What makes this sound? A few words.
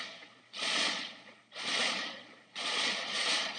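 drum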